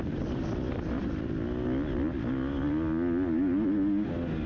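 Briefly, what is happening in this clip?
GasGas MC 250 motocross bike's engine under hard riding, its pitch climbing and dropping again and again as the throttle is opened and shut, heard close up from an onboard GoPro.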